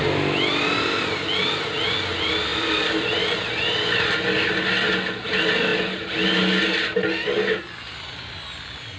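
Corded electric drill with a hole-cutter attachment cutting a circle in a steel box-section tube: the motor runs under load while the cutter gives high squeals that rise and fall again and again as it scrapes the steel. The drill stops about seven and a half seconds in.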